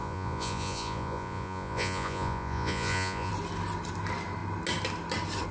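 Metal ladle scraping and clinking against the inside of a pressure cooker in several short strokes, stirring cornflour slurry into thin vegetable soup.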